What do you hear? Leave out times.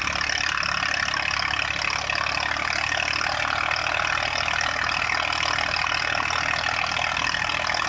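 Tractor's diesel engine running steadily under load, powering a wheat thresher that runs continuously as wheat is fed into it; the machine's dense steady noise with humming tones sits over the low engine drone.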